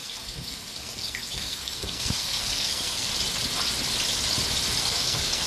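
Breaded pike pieces frying in hot oil in a cast-iron skillet: a steady sizzle that grows louder about one and a half seconds in.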